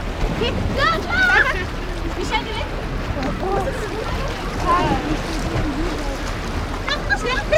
lighthouse, Novigrad, Croatia - eavesdropping: sunset
german speaking young ladies - try to catch photo with RA
7 September 2012